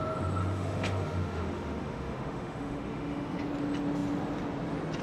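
Steady low rumble of vehicle and traffic noise, with a deep engine-like hum that fades out in the first two seconds and a few faint clicks.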